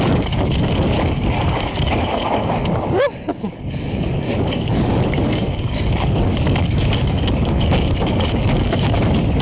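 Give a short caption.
Wind buffeting a helmet-mounted camera's microphone while a downhill mountain bike rides a rough dirt trail at speed, mixed with the rumble and rattle of tyres and bike over the ground.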